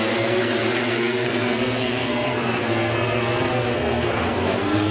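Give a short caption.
Several Grand Prix racing motorcycles at full throttle, their overlapping engine notes rising in pitch again and again as they shift up through the gears.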